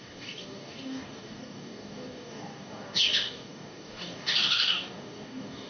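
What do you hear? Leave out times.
Sparrows chirping.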